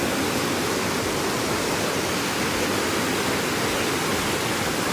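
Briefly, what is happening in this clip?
Swollen river water rushing over low rock ledges and through white-water rapids: a steady, unbroken rush of water.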